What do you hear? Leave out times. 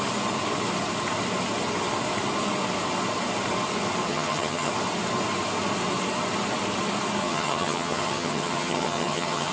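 Late-1970s Maytag A806 top-loading washing machine running through its cycle, giving a steady, even noise with no clear rhythm.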